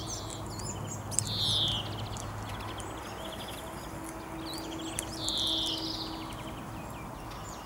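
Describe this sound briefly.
Small songbirds at a seed feeder giving scattered short, high chirps, several sliding down in pitch.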